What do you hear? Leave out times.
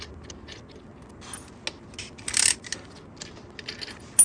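Flywheel bolts being unscrewed by hand and clinking together: irregular sharp metallic clicks and jingles, a few louder clinks among many light ones.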